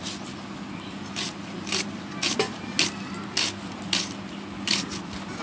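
Irregular scraping strokes, roughly two a second, over a steady low hum; near the end a goat bleats once.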